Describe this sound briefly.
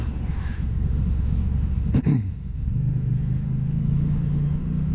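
Motorcycle engine running under way on the road, its pitch rising and falling several times as the throttle and revs change.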